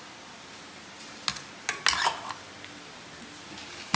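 A metal ice cream scoop clinking and scraping against a glass dish while scooping soft, melted ice cream: a few sharp clinks and a short scrape in the middle, and a louder clink near the end.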